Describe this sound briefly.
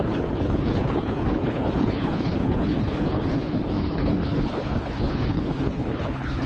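Wind rushing hard over the microphone of a camera on a moving motorcycle, with the bike's engine running steadily underneath and its pitch rising gently a couple of times as the throttle opens.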